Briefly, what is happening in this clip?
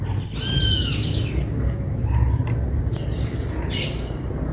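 Birds calling.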